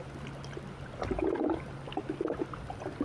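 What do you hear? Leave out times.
Sea water lapping and sloshing among shore rocks.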